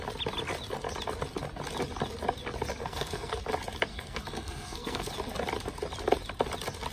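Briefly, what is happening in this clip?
A crowd of ducklings peeping continually, many short high chirps overlapping, with small scrabbling clicks as they move about in a plastic basin.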